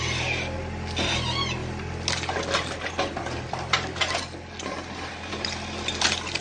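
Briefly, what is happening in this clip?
Excavator demolishing a flat-roofed house: brick and concrete rubble crashing and clattering down in repeated irregular bursts over the steady hum of the excavator's engine.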